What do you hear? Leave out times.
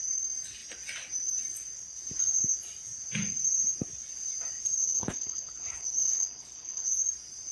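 Crickets chirping in a steady, high-pitched trill.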